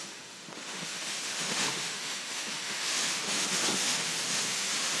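Heavy rain and wind beating on a tent's fabric from inside: a steady hiss of rain with the wind pushing on the tent, louder from about a second in.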